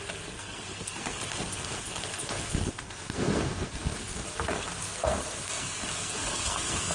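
Chopped spinach going into a pan of onions frying in butter and ghee and being stirred with a wooden spatula: a light sizzle under scattered knocks of the spatula against the pan, the loudest just after five seconds in.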